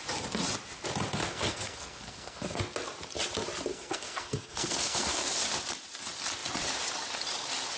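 A cardboard shipping box being handled and opened, its flaps scraping and knocking, then a hand rummaging through foam packing peanuts, which rustle and crackle loudest about five seconds in and then die down.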